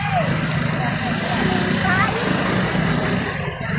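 A motor vehicle engine running steadily, with people's voices in the background.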